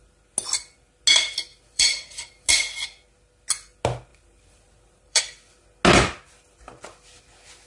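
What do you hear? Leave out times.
A metal fork scraping and clinking against a ceramic plate in about ten short, separate strokes as mashed beans are scraped off.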